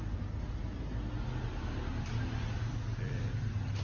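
Steady low rumble of workshop background noise, with a single faint click shortly before the end.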